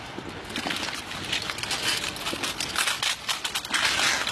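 A squad of soldiers doing rifle drill in unison: a ragged run of many sharp slaps and clicks from hands striking the rifles and the rifles' metal parts, starting about a second in and thickest in the second half.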